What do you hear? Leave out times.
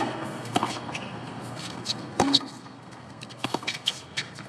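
Tennis rally on a hard court: rackets striking the ball and the ball bouncing, heard as repeated sharp knocks at an uneven pace.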